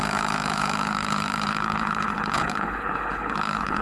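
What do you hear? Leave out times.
Engines of a group of motorcycles and a scooter running as they ride slowly in convoy.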